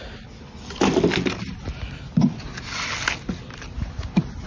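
Weathered wooden playset beam being struck and broken apart: a sharp crack of wood about a second in, followed by a duller knock and a few lighter knocks.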